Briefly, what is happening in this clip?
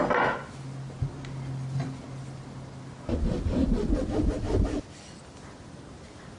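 Slabs of modelling clay handled on a ceramic plate.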